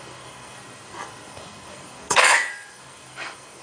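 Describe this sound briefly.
Metal forks clattering and knocking on a plastic high-chair tray as a toddler bangs them about.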